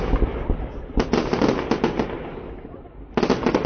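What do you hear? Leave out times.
Fireworks display.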